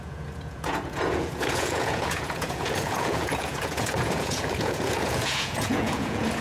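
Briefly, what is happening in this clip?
Excavator engine running steadily under a clatter of bricks and masonry cracking and falling as its bucket breaks down a brick wall.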